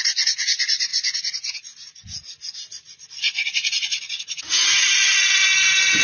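Quick abrasive rubbing strokes on a workpiece, several a second, stopping and starting. About four seconds in, a power tool starts and runs steadily with a high whine.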